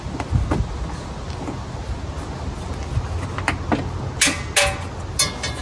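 Scattered metallic clicks and knocks from a wrench and hands working the lower power-steering bracket bolt and its stover lock nut free. The clicks come singly rather than as a ratchet's steady run, with the sharpest ones near the end, over a steady low rumble.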